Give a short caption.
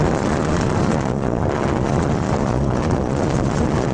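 Steady, loud wind noise on the microphone of a camera travelling along the road, with vehicle running noise mixed in.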